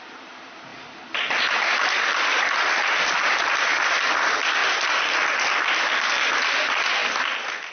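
Audience applauding, breaking out suddenly about one and a half seconds in after faint room noise, then fading and cutting off just before the end.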